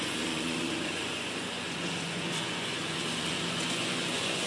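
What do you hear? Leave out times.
Scag Cheetah zero-turn mower running steadily, its engine and spinning cutting deck working as it drives through a dense clump of tall, thick weeds.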